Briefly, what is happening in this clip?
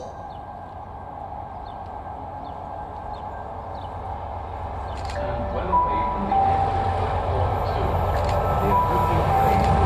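A pair of Colas Rail Class 37 diesel locomotives run through a station at speed.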